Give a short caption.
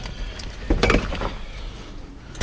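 Rummaging through trash by hand: plastic bags and wrap crinkling and crackling, with cardboard boxes, plastic bins and wooden boards being shifted and knocking together throughout.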